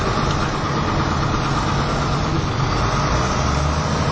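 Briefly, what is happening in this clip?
MAN 18.220LF single-deck bus under way, heard from a seat inside: its diesel engine running with drivetrain and road noise.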